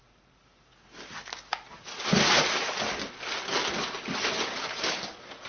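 Plastic bag and paper crinkling and rustling as parts are handled, starting about one and a half seconds in.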